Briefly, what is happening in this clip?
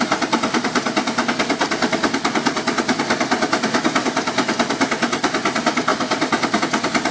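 6 HP Advance steam traction engine working under load on a belt dynamometer, its exhaust beating from the stack in a rapid, steady, even rhythm.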